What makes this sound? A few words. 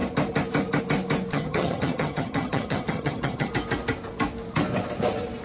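hydraulic breaker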